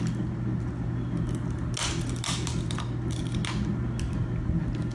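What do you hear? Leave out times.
Scattered sharp cracks and clicks of snow crab leg shells being broken open with a hand tool.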